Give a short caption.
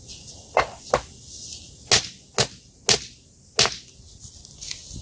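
A mallet knocks a concrete paver down into its sand bed to level it. There are about a dozen sharp strikes.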